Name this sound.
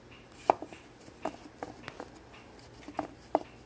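cat pawing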